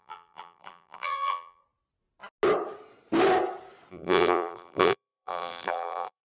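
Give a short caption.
A run of different animal calls, one after another.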